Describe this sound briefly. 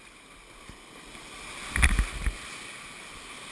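Kayak drifting and paddled on calm river water, quiet with a couple of faint knocks.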